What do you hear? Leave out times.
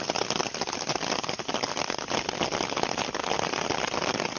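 Steady rain falling, a dense close patter of drops.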